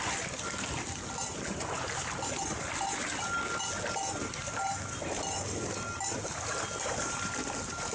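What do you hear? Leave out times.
N'Guni cattle wading and drinking in shallow lake water: hooves splashing and sloshing, with many small knocks and clinks and a thin high ringing note that comes and goes.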